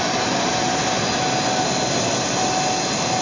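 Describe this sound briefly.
Boeing 757-200's twin jet engines at taxi power as the airliner rolls slowly past close by, a steady rushing hiss with a high whine.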